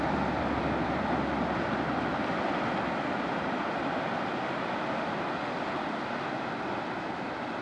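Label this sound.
sea surf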